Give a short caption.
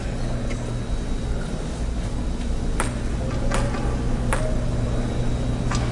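A table tennis ball being bounced before a serve.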